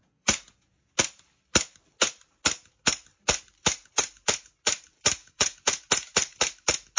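E&C G17 gas blowback airsoft pistol firing about twenty shots, each a sharp crack with the metal slide cycling. The shots start about a second apart and speed up to about four a second. They stop when the magazine runs dry and the slide locks back.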